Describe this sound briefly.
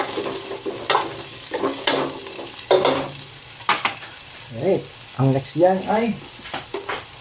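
A spatula stirring and scraping garlic, onion and chili sautéing in hot oil in a pan.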